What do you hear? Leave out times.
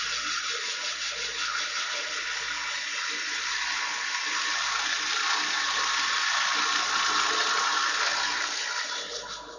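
Power sanding: a cordless drill spinning a 320-grit sanding disc against a silver birch bowl turning on a wood lathe, a steady rushing hiss.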